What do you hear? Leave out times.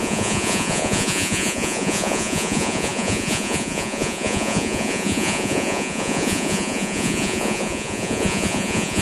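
A train running along the rails, heard from on board: a loud, steady noise of wheels and carriage.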